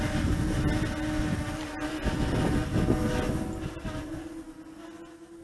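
Dragonfly KK13 quadcopter's 1406 brushless motors and propellers humming overhead at a steady pitch, with wind buffeting the microphone. The sound fades out near the end.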